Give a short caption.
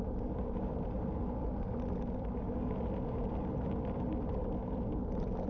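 Gravel bike on MAXXIS Rambler 700x40C tubeless tyres running fast downhill on a rough gravel road: a loud, steady rumble of tyres on gravel, with small rattles from the bike and wind noise on the action camera's microphone.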